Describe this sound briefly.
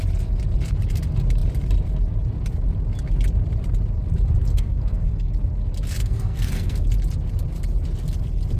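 A car driving, heard from inside the cabin: a steady low rumble of engine and tyres on a wet road.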